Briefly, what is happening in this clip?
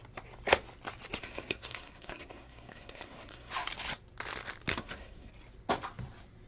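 Trading card packs being opened by hand: plastic wrappers tearing and crinkling, with scattered sharp taps and clicks as packs, cards and boxes are handled on a table.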